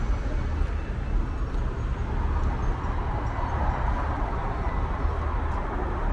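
Road traffic noise: a steady low rumble, with a vehicle swelling past around the middle.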